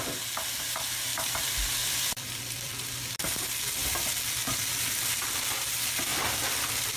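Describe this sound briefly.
Diced vegetables and ham sizzling in a hot nonstick frying pan. A wooden spatula stirs them with frequent small clicks and scrapes against the pan.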